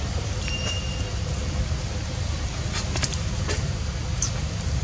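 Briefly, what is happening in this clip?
Steady low outdoor rumble.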